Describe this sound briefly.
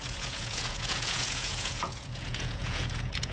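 Thin clear plastic bag crinkling and rustling as it is pulled off a coiled set of truck air and electrical lines.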